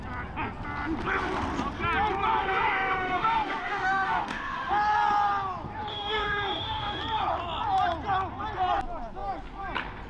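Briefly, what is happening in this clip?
Several voices shouting and calling out at once over each other, with no clear words, over a low steady rumble of field noise.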